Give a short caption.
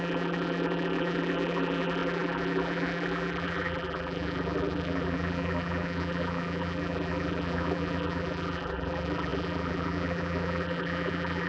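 Honda PCX160 scooter's single-cylinder engine running while riding.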